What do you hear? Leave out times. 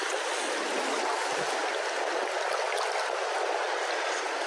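Shallow river current running over a rocky bed: a steady, even rush of flowing water with a few faint ticks.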